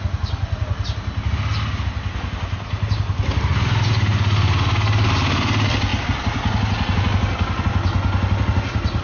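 An engine running with a low, rapid, even pulsing. It grows louder with added hiss in the middle, then stops abruptly near the end.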